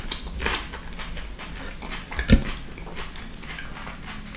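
Close-up eating sounds of a leafy seafood salad: irregular wet crunches and mouth clicks from chewing, with a fork picking at the food. A single sharp knock about halfway through is the loudest sound.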